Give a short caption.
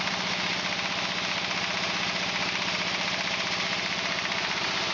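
Small single-cylinder diesel engine running a hammer mill that is grinding wood chips: a steady engine drone under the dense, even noise of the mill and its blower.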